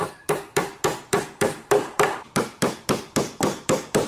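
Hammer driving a nail into the wooden frame of a lawn chair, with quick, even blows at about four a second.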